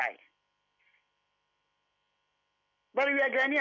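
A man speaking briefly, then about two and a half seconds of near silence with only a faint steady hum, before the speech resumes near the end.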